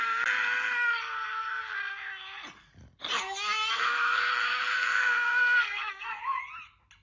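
Pug howling: two long, steady howls, the second breaking up and fading near the end.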